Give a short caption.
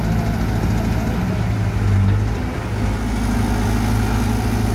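Heavy diesel earthmoving machinery running steadily.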